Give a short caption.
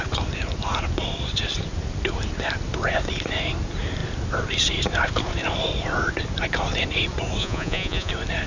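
A man whispering: quiet, breathy speech with no full voice.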